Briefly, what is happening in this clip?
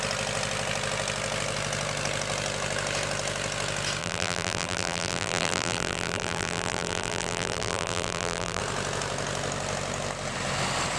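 Farm tractor engines idling steadily in a low hum between pulls.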